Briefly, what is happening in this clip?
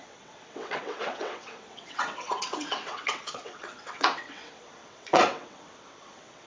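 Close-miked mouth and drinking sounds.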